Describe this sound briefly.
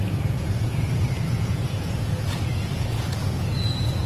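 Outdoor background.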